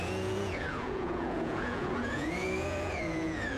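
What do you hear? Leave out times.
Nissan S14 drift car's 2JZ straight-six revving hard up and down at high rpm, heard from inside the cabin with a heavy low rumble and tyres squealing.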